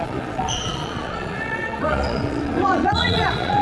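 Scattered shouting voices echo in a gymnasium, with short high squeaks of wrestling shoes on the mat. One sharp thump comes about three seconds in.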